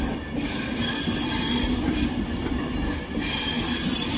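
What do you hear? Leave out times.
Train running on the rails with its wheels squealing, high tones that come and go over a steady low rumble.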